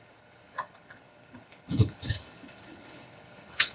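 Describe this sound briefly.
Scattered sharp clicks and knocks.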